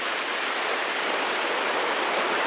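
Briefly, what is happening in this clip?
A shallow river rushing over boulders in rapids, a steady loud rush of water.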